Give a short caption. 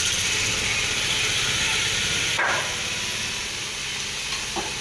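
Car-wash vehicle lift raising a car: a steady mechanical hum runs throughout.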